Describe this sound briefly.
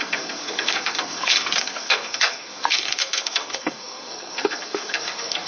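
A domestic pigeon pecking at mung beans and ground corn in a plastic feeder cup and on a wooden ledge: irregular sharp clicks and taps of its beak on seed and plastic. A steady high-pitched buzz runs underneath.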